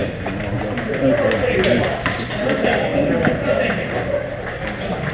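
Table tennis balls clicking off paddles and tables at irregular intervals, several rallies overlapping, over men talking.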